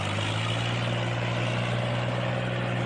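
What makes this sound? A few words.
birds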